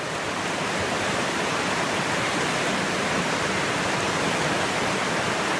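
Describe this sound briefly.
Rushing river water running over rocks, a steady even hiss.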